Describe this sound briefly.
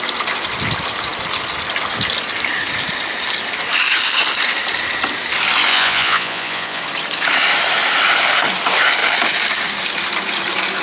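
Water from a garden hose spray wand jetting and splashing into a gutter as it is rinsed out. The spray comes in surges that swell and ease.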